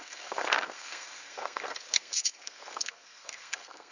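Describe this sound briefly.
Plywood panels and metal bar clamps being handled on a concrete floor: scattered knocks, taps and clattering throughout.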